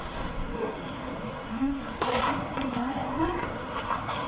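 A metal spoon clinking and scraping against a ceramic bowl and plates as sauce is spooned out: a few light clicks, with one sharp clink about two seconds in.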